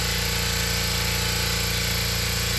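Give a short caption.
Valpadana walk-behind tiller's 8 hp, 359 cc Lombardini single-cylinder engine running steadily as it tills the soil.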